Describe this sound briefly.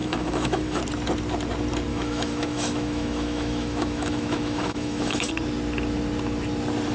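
Scattered small plastic clicks and taps as the interior door trim of a 1992 Honda Civic is worked loose by hand and with a small tool around the door handle and window crank.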